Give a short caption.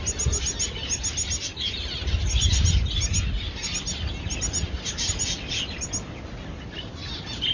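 Many small aviary finches and canaries chirping and calling together, a dense overlapping chatter of short, repeated high calls.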